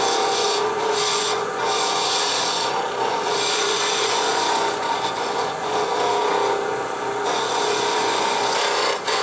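Spindle gouge cutting a bead into a spinning wooden spindle on a lathe: a steady scraping hiss of the cut over the lathe's steady hum. The cutting hiss breaks off briefly several times as the gouge is rocked and lifted.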